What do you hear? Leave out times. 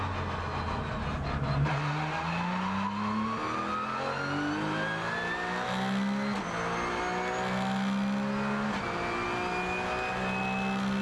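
Porsche 997 GT3 Cup's flat-six engine, heard from inside the cockpit while racing.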